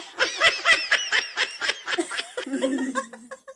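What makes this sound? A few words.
laughter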